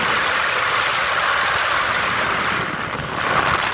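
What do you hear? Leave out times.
Rushing wind and road noise from a motor scooter ride at highway speed, rising and falling as the airflow over the microphone changes.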